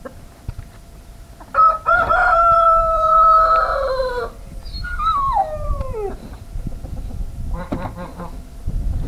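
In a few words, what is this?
rooster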